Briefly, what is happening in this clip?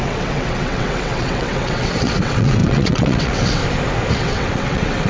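Steady in-cabin noise of a car rolling slowly down a steep brick-paved street.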